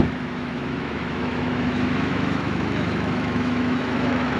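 Volkswagen Mk7 Jetta's turbocharged engine idling steadily, still warming up after a cold start, with a sharp thump just after the start.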